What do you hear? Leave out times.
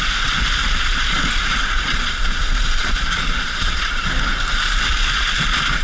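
Moving dog sled on a snow trail: a steady hiss of runners and skis sliding over snow over a choppy, low rumble of wind and jolting on the sled-mounted microphone.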